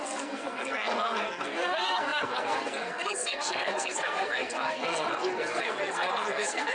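Chatter of a group of people talking at once, voices overlapping.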